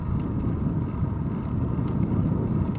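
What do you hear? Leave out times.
Wind rumble and road noise from a bicycle rolling along a paved path, picked up by a handlebar-mounted camera.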